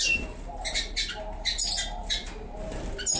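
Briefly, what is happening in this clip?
Red siskins at the nest cheeping.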